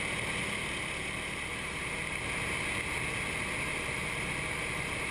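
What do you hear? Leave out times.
Nine-cylinder radial engine and propeller of a formation trainer aircraft droning steadily in cruise, heard from inside the cockpit with wind rush over the canopy.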